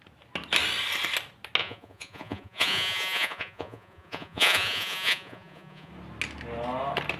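Impact wrench hammering on a car wheel's lug nuts in three bursts of about a second each, loosening them to take the wheel off. Near the end the tool's motor spins up with a short rising whine.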